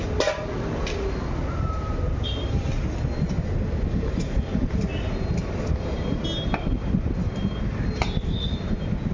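A steady low rumble of background noise, with scattered light clicks and knocks over it.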